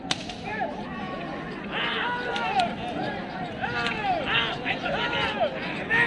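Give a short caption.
Men shouting to urge on a pair of bulls in a pulling contest.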